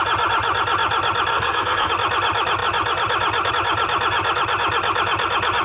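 The wrecked Toyota Hilux's diesel engine cranking over on its starter, a steady rhythmic churn that keeps going without catching.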